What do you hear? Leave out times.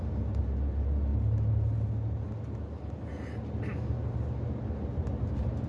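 Cabin noise of a FlixBus coach driving at speed: a steady low engine and road rumble with tyre hiss, and a few brief clicks or rattles.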